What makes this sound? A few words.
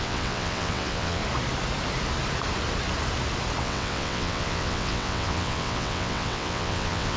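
rain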